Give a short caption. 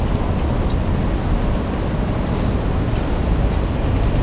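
Street traffic noise.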